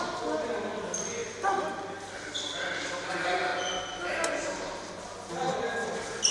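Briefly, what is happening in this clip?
Sounds of a futsal game in a sports hall: indistinct shouting voices, short high squeaks of shoes on the court and ball bounces.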